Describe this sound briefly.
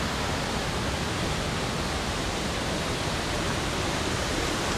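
Waterfall rushing steadily, an even wash of falling-water noise.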